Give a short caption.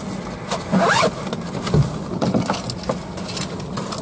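Scattered small clicks, knocks and rustles of things being handled inside a parked car.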